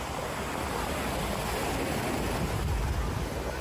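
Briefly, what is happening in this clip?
Ocean surf washing on the beach, with wind buffeting the microphone.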